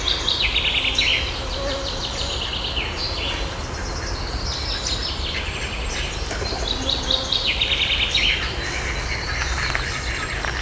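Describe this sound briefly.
Songbirds singing in the spring morning chorus: repeated short trilled phrases, several of them falling in pitch, over a steady low rumble.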